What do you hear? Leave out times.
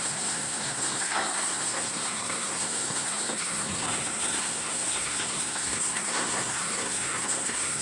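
Heavy rain mixed with hail pelting a concrete patio, a pool and a garden: a steady dense hiss with scattered sharp clicks of hailstones striking.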